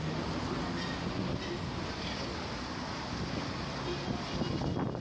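Steady city traffic noise from a busy road with buses and cars, an even wash of sound with no single event standing out.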